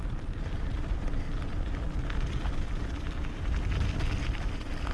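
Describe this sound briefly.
Mountain bike rolling fast over a gravel forest trail: steady wind rumble on the microphone with the crunch of tyres on gravel and scattered clicks and rattles from the bike over bumps.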